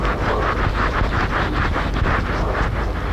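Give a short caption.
Fingertips patting and rubbing liquid foundation onto facial skin close to the microphone.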